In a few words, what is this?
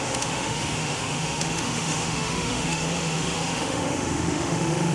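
machine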